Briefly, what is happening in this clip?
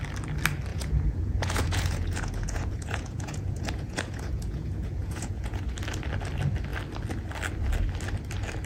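Clear plastic treat bag crinkling and tearing as a cat pulls at it with its mouth and paws: irregular, faint crackles and rustles.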